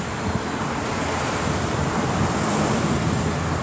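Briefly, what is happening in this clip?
A car driving slowly past at low speed.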